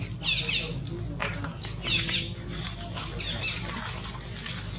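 Infant macaque giving short, high squeaks, three of them about a second and a half apart, while leaves and branches rustle as the monkeys move in the tree.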